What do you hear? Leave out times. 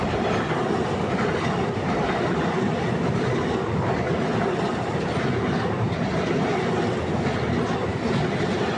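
Intermodal freight train rushing past close by, behind a class 186 electric locomotive: a loud steady rolling rumble of container and trailer wagons, with the wheels clacking in a steady rhythm over the rails.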